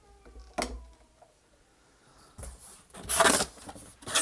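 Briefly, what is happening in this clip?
Handling noises from a cardboard box and its packaging being opened.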